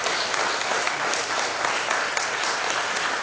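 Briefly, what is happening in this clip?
A room of guests applauding, many hands clapping together, steady throughout.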